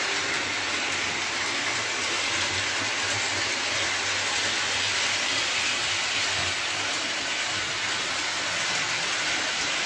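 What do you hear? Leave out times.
O-gauge MTH Rail King Crusader locomotive and its passenger cars running along three-rail tubular track: a steady rolling rumble and rush of metal wheels and the DC can motor. The motor is powered from the AC track through a bridge rectifier in the tender.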